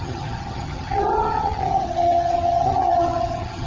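A cat meowing: one long, drawn-out call starting about a second in and lasting about two seconds, wavering and sinking slightly in pitch, over a low steady hum.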